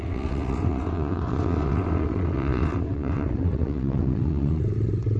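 Four-stroke dirt bike engine running under way, with wind buffeting the microphone; the engine note changes to a steadier, more even running from about five seconds in.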